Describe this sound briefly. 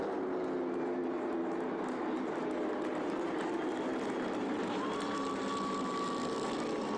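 Stock-car engines running at racing speed around an oval, several at once, their pitch sliding slowly up and down as the cars come past and go away.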